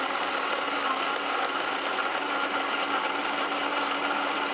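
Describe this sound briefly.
Vitamix blender running at speed, blending a fish mousse of salmon, egg whites and cream. A steady motor whine over the churning of the jar.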